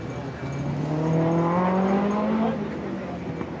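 Toyota MR2 Mk1's four-cylinder engine revving up under acceleration, its pitch climbing steadily for about two seconds before easing off.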